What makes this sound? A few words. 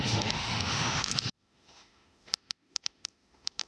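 wind noise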